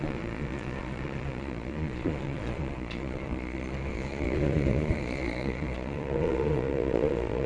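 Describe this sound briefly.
Passenger train running, heard from inside the carriage: a steady rumble of wheels on rail.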